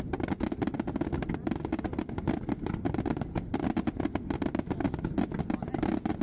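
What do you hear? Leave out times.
Aerial fireworks display in a dense, unbroken barrage: rapid overlapping bangs of shells bursting, with crackle between them and no pause.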